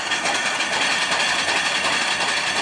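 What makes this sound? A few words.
steam engine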